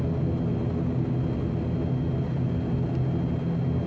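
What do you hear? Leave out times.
ATR 72-600's Pratt & Whitney PW127M turboprop engines and six-blade propellers running steadily, heard from inside the cabin beside the propeller: a constant deep drone with a faint high steady whine over it.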